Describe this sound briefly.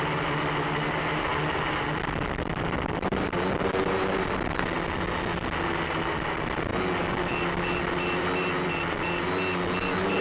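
Electric motor and propeller of a battery-powered FPV aircraft running steadily over rushing air, its pitch shifting as the aircraft descends to land.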